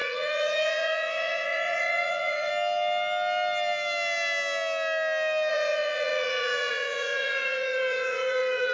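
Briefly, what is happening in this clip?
Tsunami warning siren wailing loudly.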